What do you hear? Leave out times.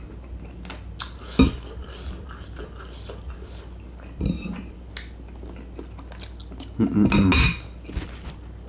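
Metal cutlery on ceramic plates.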